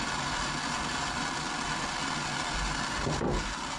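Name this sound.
ratchet wrench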